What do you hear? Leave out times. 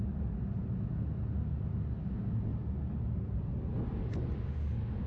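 Steady low machinery rumble with a faint hum in it, broken by a few light clicks.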